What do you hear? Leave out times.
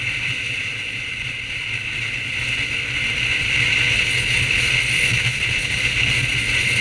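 BMW R1200GS boxer-twin engine running at road speed under steady wind and road noise.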